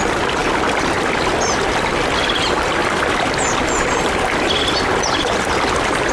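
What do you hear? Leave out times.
Steady rushing of a mountain river.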